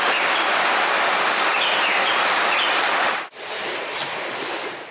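Forest ambience: a steady hiss with a thin high steady tone and a few short bird chirps. About three and a half seconds in it cuts to a quieter stretch of the same kind of hiss, which stops abruptly just before the end.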